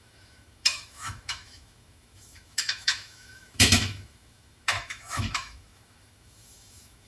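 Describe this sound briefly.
Scattered light clicks and knocks as a utensil works paper-lined cupcakes out of a metal muffin tin and sets them down on a perforated metal pizza pan.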